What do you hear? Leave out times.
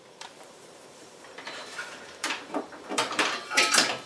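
Small tools and test leads being rummaged through and handled.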